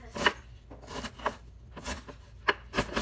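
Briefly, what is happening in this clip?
Chef's knife chopping an onion on a wooden cutting board.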